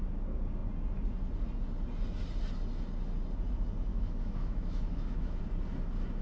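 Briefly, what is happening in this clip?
Car wash spray arches drenching the car with bug-prep solution, heard from inside the cabin as a steady low rumble of water drumming on the glass and roof, with a light hiss that swells a little now and then.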